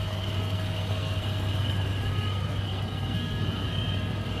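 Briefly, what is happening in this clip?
Turbine helicopter running on the helipad, heard from inside the cabin.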